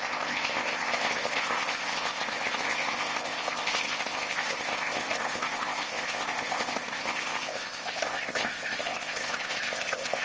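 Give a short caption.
A small stream of water running steadily over rocks and pouring into a mosquito net set as a fish trap, a continuous trickling splash.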